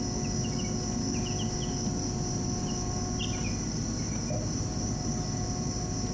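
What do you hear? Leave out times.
Steady high-pitched insect chorus, like crickets trilling without a break, with short faint chirps and a few soft clicks now and then.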